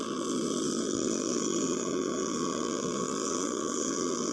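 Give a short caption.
Engine of a machine spreading fertiliser on the rice paddy, running loud and steady at an unchanging speed.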